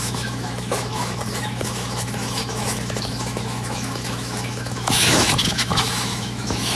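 Pen writing on a lined notebook page: faint scratching strokes. About four and a half seconds in comes a brief, louder rustle of handling. A steady low hum runs underneath.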